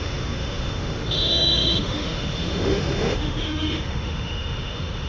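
Road traffic: motorcycle and scooter engines running with a steady rumble, and a vehicle horn sounding loudly for under a second about one and a half seconds in, followed by a shorter horn about two seconds later.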